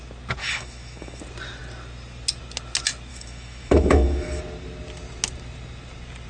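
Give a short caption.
Things being handled and set down on a tabletop while a crafting station is cleared.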